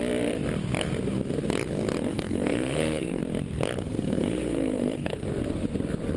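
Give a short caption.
Dirt bike engine under way on a rough dirt trail, its revs rising and falling over and over with the throttle. Scattered knocks and clatter come from the bike over the rough ground.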